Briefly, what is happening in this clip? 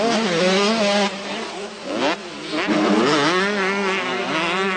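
A pack of 125cc two-stroke motocross bikes racing, the engines revving up and down through the gears with several pitches overlapping.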